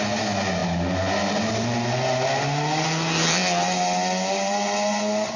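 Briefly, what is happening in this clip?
Rally car engine revving hard, its pitch climbing and dropping several times as it accelerates and lifts off.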